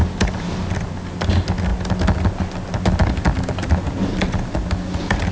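Computer keyboard being typed on: irregular, quick key clicks, over a faint steady hum.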